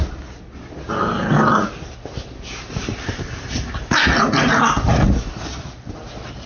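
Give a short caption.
Dog growling in several short bouts.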